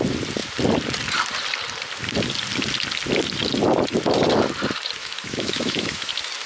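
Hot oil sizzling and crackling hard around batter-coated garfish pakoda pieces deep-frying in an aluminium pan, with a perforated steel skimmer stirring through the oil and a few duller scrapes against the pan.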